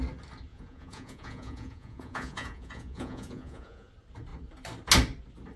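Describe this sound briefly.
LED tube being fitted into a fluorescent fixture: its pins scraping and clicking in the plastic end sockets as it is pushed up and twisted into place.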